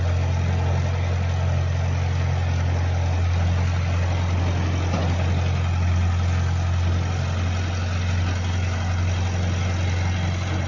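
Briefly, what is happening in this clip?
XY-3 hydraulic core drilling rig running steadily with a strong low drone.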